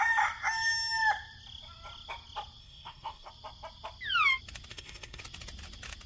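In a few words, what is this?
motor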